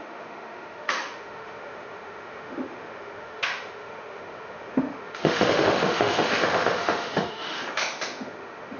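Cordless impact driver running for about two and a half seconds, rapidly hammering a screw through a sliding-door rail into the wall, with a faint steady motor whine over the strikes. A couple of sharp clicks come before it and a few after.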